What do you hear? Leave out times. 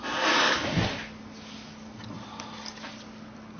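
Glass back cover of a Sony Xperia XZ Premium being lifted away from its cut adhesive by hand.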